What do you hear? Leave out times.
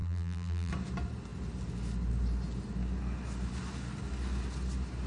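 A steady low rumble.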